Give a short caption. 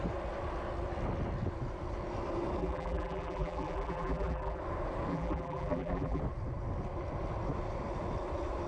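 Steady city traffic noise heard while riding an electric bike in traffic.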